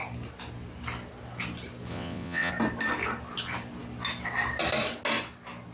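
Metal spoon clinking against a small bowl and the metal tray while food is scooped: a handful of sharp clinks, some ringing briefly, starting about two seconds in and loudest near the end.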